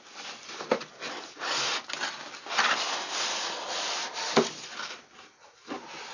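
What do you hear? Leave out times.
Cardboard router box being opened by hand: the inner box sliding out of its sleeve with rubbing and scraping of cardboard, and a few sharp knocks.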